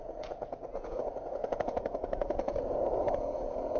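Skateboard wheels rolling on concrete: a steady rumble that grows louder, with a stream of small clicks as the wheels pass over seams and grit.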